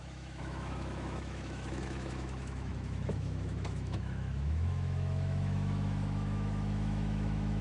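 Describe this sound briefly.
Utility vehicle engine running steadily.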